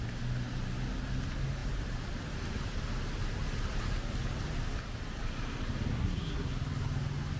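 Vehicle engines running on a flooded street, with a low engine hum that is strongest about half a second in and again near the end, over a steady wash of rain and sloshing water.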